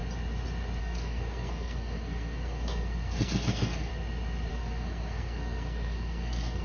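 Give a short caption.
Juki industrial sewing machine stitching a seam in short bursts.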